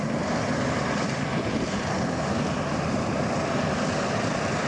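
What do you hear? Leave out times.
Fairey Swordfish biplane's Bristol Pegasus nine-cylinder radial engine running steadily as the aircraft taxis, propeller turning.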